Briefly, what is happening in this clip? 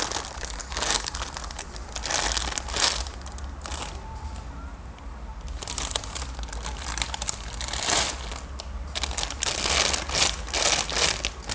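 Plastic packaging crinkling as it is handled close to the microphone, on and off, with a low steady hum underneath.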